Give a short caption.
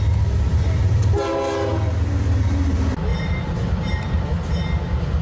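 CSX diesel freight locomotives passing close by: engines running loud, horns sounding, and railcar wheels clattering over the rails.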